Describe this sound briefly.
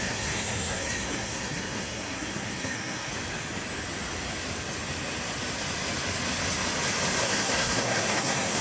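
Freight cars of a mixed freight train rolling past: steel wheels running on the rails.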